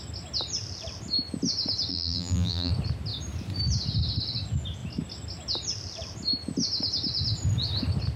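Small songbirds singing: short high trills and quick chirps repeated every second or two. A low uneven rumble sits underneath.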